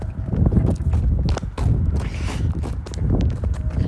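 Hurried footsteps, a quick irregular run of thuds, over heavy rumble and rubbing from a handheld phone's microphone as it is carried along.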